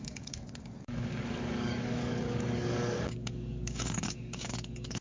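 Charcoal fire crackling, then a steady motor-like hum for about two seconds, then sharp crackling clicks around a spit-roasted pork belly roll (cebuchon); the sound changes abruptly between the parts.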